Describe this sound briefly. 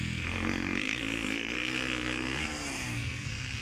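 Motocross dirt bikes racing on the track, their engines revving up and falling back again and again through the corners and jumps.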